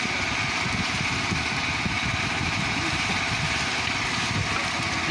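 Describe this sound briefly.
A small engine running steadily, a constant mechanical drone with a rough low rumble.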